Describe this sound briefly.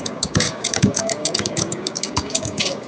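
Computer keyboard being typed on quickly: a run of irregular keystroke clicks as code is entered.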